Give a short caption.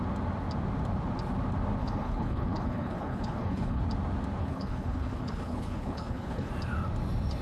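Car engine and road noise heard from inside the cabin. It starts as a low idle at a stop.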